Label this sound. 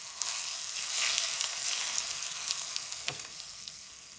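sizzling oil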